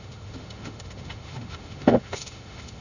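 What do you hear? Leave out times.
Scattered light taps and clicks of hands handling food and kitchen utensils on a wooden board beside an electric crepe pan, about six in all.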